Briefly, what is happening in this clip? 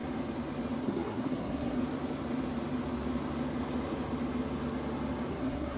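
Diesel engine of a JCB 3DX backhoe loader running steadily at an even speed, without revving.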